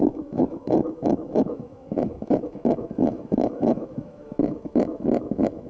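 Pointed metal engraving blade scratching lines into a hardened black lacquer surface, in short scraping strokes about three a second with a brief pause about one and a half seconds in. This is the hand-engraving of design lines into the lacquer.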